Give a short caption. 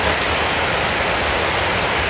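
A steady, even hiss that does not change and has no distinct sounds in it.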